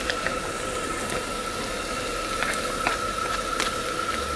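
Fried rice sizzling in a wok over a gas burner, a steady hiss broken by a few light clicks and scrapes of the spatula against the wok.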